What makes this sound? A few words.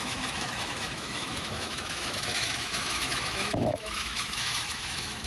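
shopping cart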